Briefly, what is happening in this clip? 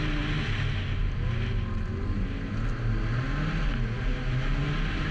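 Snowmobile engine running under way.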